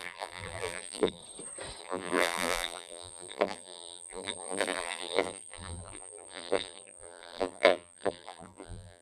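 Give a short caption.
Irregular knocks, bumps and scrapes on wooden canoe hulls as they are handled and stepped in, with water sloshing around them.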